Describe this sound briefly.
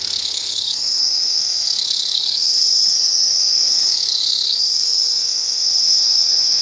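Cicada singing.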